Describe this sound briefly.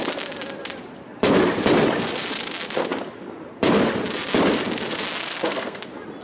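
Aerial firework shells bursting overhead.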